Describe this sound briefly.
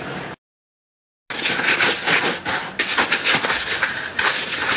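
A cloth, a bristle brush and a small dauber rubbing over a shell cordovan leather shoe in quick, close strokes.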